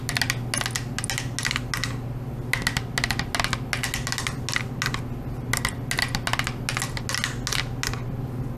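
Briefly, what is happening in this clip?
Fingernails fitted with metal nail rings tapping rapidly on a water bottle, in quick flurries of clicks broken by short pauses.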